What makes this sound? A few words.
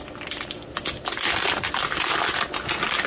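plastic wrapping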